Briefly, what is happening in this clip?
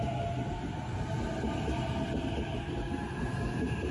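E531 series electric train pulling away.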